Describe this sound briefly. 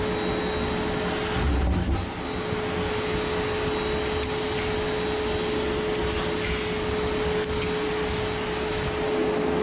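Vacuum cleaner running steadily under a desk, a constant motor whine over its airflow noise.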